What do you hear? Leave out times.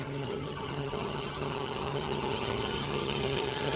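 A motor running steadily with an even drone.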